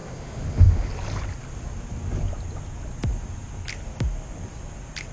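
A small Minifish sailboat under way: water sloshing against the hull over a low rumble, with one dull thump about a second in and a few sharp clicks later.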